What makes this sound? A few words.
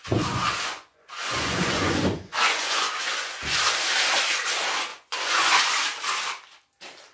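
concrete scraping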